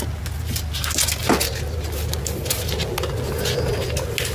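An orange 3D-printed TPU strap is stretched around a metal can and its pegs are pushed home: handling rustles and a few sharp clicks and taps, the loudest about one and a half seconds in. A low steady hum runs underneath.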